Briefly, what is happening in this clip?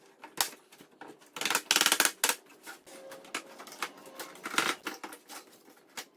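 Wooden crib panel and clamps being handled during a glue-up: irregular knocks, clicks and short scrapes.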